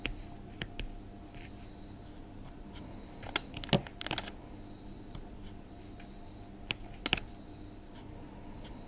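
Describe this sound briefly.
Light clicking of a diamond-painting pen as round resin drills are picked up and pressed onto the sticky canvas, each one a sharp little tap. They come scattered and irregular.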